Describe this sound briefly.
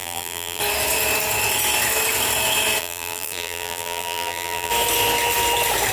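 Electric hand mixer running, its twin wire beaters whisking a runny batter in a glass bowl.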